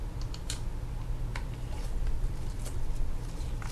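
Scattered light clicks and ticks of a small screwdriver working the top screw of a Penn Fierce III spinning reel's rotor, with small metal parts being handled, over a steady low hum.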